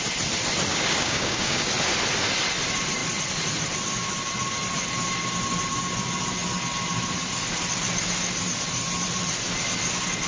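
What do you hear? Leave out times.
Turbine helicopter running on the helipad: a steady loud rush of rotor and engine noise with a thin, high, steady turbine whine.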